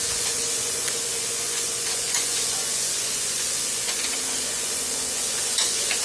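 Steady hiss with a faint steady hum underneath, broken by a few sharp metal clicks from a hand tool working at the truck cab's door hinge. Two of the clicks are louder, one about two seconds in and one near the end.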